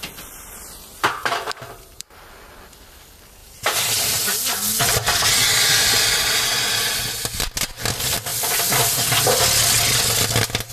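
Small 'rose' fireworks burning in a washing-machine drum: a brief crackle early on, then a sudden loud hiss about three and a half seconds in that sputters and crackles, turning into rapid crackling near the end.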